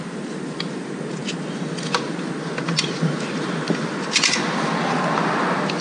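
Utility-knife blade working at the stuck gasket of an outboard engine's thermostat cover to pry it loose: scattered light clicks, a quick run of three sharp clicks about four and a half seconds in, then a short stretch of scraping.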